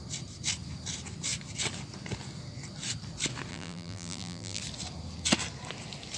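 Knife cutting and paring the thick rind of a pomelo: a run of short, irregular crisp cuts and scrapes, with one sharper click about five and a half seconds in.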